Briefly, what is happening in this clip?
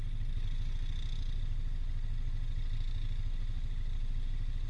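ATV engine running while riding a dirt trail, with a steady low rumble and wind on the helmet-mounted microphone.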